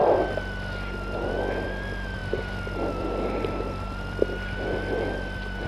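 Rally car's engine running steadily in the cabin while the car waits at the stage start, with a whine that drifts slowly up and down in pitch. There is one small knock about four seconds in.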